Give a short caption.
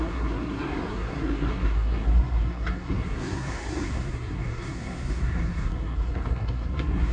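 Electric forklift running: a steady electric motor whine over a low rumble, with a few clicks and brief squeaks from the mast and cab.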